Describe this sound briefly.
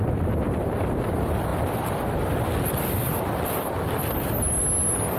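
Wind rushing over the camera's microphone as a skier speeds down a powder slope, with skis running through the snow.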